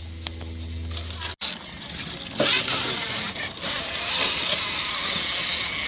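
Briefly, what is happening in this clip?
Radio-controlled rock crawlers working over granite.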